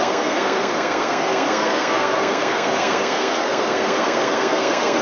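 Steady din of crab-processing plant machinery: an even, loud rushing noise with a faint constant hum underneath.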